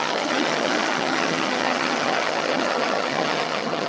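Several Camargue horses wading through a shallow river, their legs churning the water in a continuous, loud splashing.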